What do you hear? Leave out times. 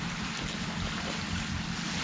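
Surf washing on the beach and wind on the microphone.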